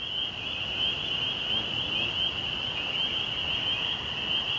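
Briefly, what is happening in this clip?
Night ambience: a steady, high-pitched trilling chorus of calling insects over a soft hiss.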